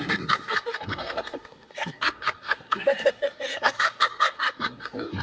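People laughing: a long run of quick, chopped chuckling pulses, several a second.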